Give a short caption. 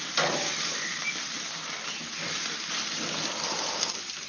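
Steak sizzling on the grate of a stainless gas grill, with a few knocks against the grate.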